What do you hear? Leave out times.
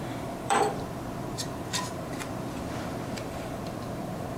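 Handling noises of hard objects on a lab bench.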